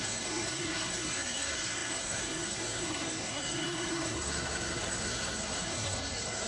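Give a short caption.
Ultrasport 496 light helicopter hovering low overhead: its engine and main rotor make a loud, steady drone that holds an even pitch throughout.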